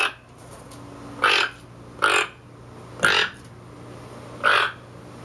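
Toco toucan calling: five short, hoarse croaks spaced irregularly about a second apart.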